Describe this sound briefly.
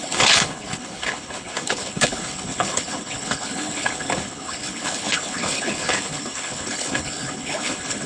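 Dishes and kitchen utensils being handled.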